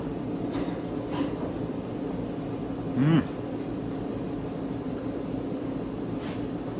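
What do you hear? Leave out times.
Steady low room hum.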